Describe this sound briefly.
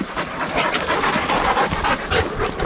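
Panting up close, with footsteps crunching through dry grass and brush: many small irregular crackles and a few dull thumps.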